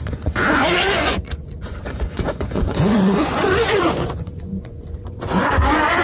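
Two-way zippers on the canvas tent wall of an Ursa Minor J30 pop-up camper being unzipped in three long pulls, with short pauses between them.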